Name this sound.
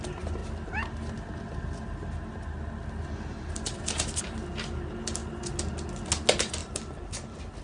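animal paws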